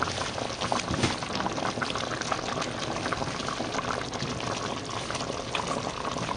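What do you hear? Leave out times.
Pot of chicken curry boiling, a steady crackle of bubbles bursting in the sauce.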